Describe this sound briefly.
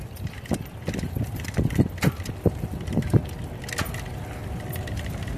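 Mountain bike rolling along a dirt trail: a steady low rumble from the tyres.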